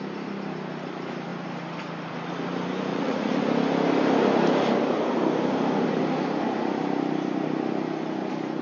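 A motor vehicle's engine passing by: a steady hum that swells to its loudest about four and a half seconds in and then slowly fades.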